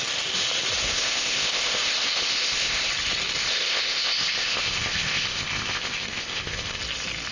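Cooking oil poured into a hot aluminium pot, sizzling loudly over lemongrass stalks, garlic cloves, shallots and lime leaves; the hiss eases off gradually over the last few seconds.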